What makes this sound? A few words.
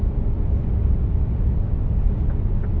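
truck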